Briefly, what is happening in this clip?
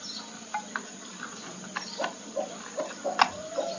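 Light clicks and taps of hands working at an electric motor's terminal box, over a steady high-pitched insect chirr.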